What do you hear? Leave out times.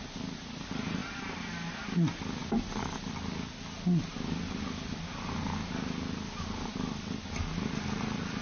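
Domestic cat purring steadily while rubbing its face against a chair, with a few short louder sounds scattered through, one a sharp click.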